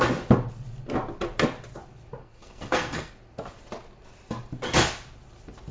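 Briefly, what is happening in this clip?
Cardboard handling sounds from a trading-card hobby box being opened by hand: the lid lifted off and the card pack inside taken out and set down, with irregular knocks and scrapes of cardboard on the tabletop, a few of them louder.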